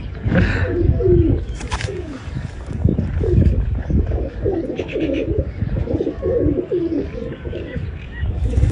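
Domestic pigeons cooing, a run of low repeated coos that is clearest through the middle stretch.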